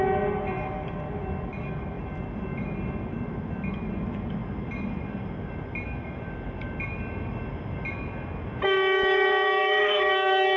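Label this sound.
train horn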